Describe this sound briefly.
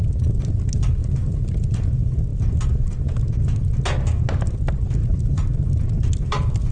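Wood fire crackling: irregular small pops and ticks over a steady low rumble of burning, with a handful of louder snaps spread through.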